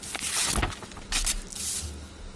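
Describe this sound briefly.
Sheets of paper rustling as they are handled, in short scattered bursts with a few small clicks, over a faint steady hum.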